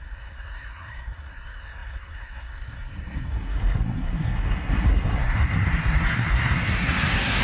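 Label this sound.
jet engine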